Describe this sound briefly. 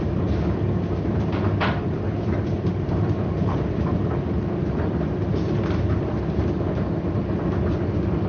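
Indesit IDC8T3 condenser tumble dryer running mid-cycle: a steady motor and fan hum with the drum turning, and scattered clicks and knocks.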